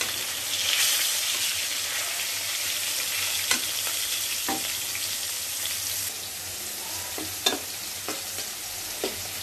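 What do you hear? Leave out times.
Food sizzling in hot oil in a metal karahi.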